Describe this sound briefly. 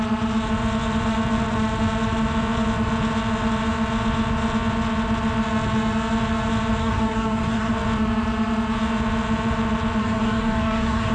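Hubsan H109S X4 quadcopter's motors and propellers spinning at a steady speed, a loud constant-pitch hum heard through its onboard camera. The pitch wavers slightly a few times.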